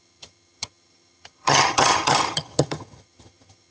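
Wooden gavel striking about four times in quick succession, starting about one and a half seconds in, to call the meeting to order.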